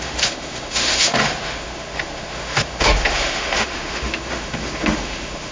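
Scattered clicks, knocks and light rustles of hands handling a plastic mirror-style dash cam unit, with a low thump about three seconds in.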